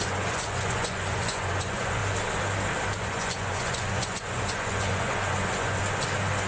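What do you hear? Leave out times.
Sandwiches frying in butter in a non-stick pan, a steady sizzle with scattered small crackles.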